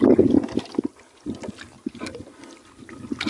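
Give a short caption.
Water splashing and trickling at the side of a small wooden outrigger fishing boat as a nylon longline is hauled in by hand, in uneven bursts.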